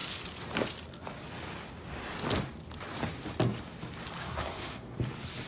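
Handling noise: clothing and a plastic shopping bag being moved about on a table, a few short rustles and soft knocks scattered through.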